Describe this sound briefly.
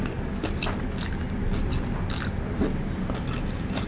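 Close-miked eating: chewing and crunching mouthfuls of pan-fried noodles and vegetables, a steady run of wet, crackly mouth clicks and bites.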